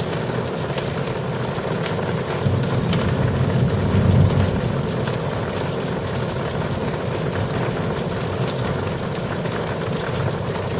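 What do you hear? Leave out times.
Heavy rain falling steadily.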